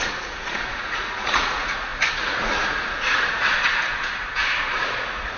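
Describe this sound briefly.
Skateboards on a concrete skatepark floor: a steady rolling hiss of wheels with scattered sharp clacks and knocks of boards.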